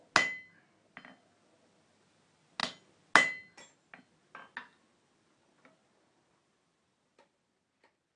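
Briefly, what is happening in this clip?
Hand hammer striking hot steel on an anvil.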